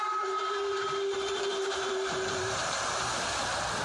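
Fairground horror-train ride: a steady whistle-like tone, ending about a second in, and a lower held tone ending a little before halfway, over a loud dense noise that carries on as the ride's cars pass.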